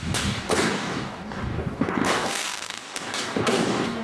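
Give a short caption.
Fireworks going off.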